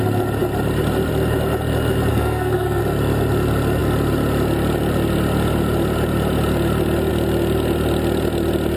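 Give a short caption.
ATV engine running while riding along, with a steady drone whose pitch rises and falls gently as the throttle changes.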